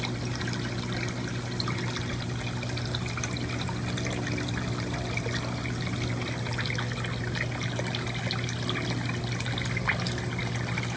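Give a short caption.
Tetra Pond filter fountain pouring and trickling steadily into a turtle pool, over a low steady hum, with a few faint ticks.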